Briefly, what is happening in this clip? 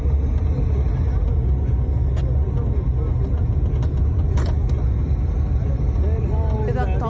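Steady low engine and road rumble of a moving vehicle, heard from inside it.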